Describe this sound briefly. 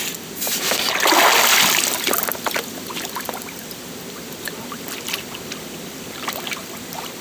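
Fixed-spool fishing reel being wound as a hooked bream is played in.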